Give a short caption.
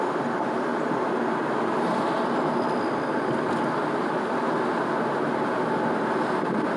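Steady road and tyre noise of a car cruising at about 30 mph, heard from inside the cabin, with a few faint ticks.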